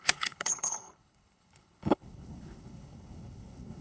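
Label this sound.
rifle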